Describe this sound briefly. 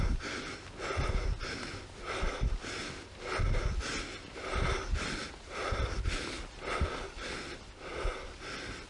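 Mountain bike being ridden over a rough dirt trail, heard from a camera on the rider.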